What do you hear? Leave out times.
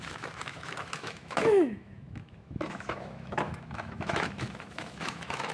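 Sheet of printer paper rustling and crinkling as hands fold it and press the creases flat on a desk.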